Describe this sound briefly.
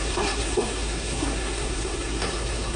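Diced chicken sizzling in a frying pan with a little water just added, while a utensil stirs it, clicking and scraping against the pan now and then.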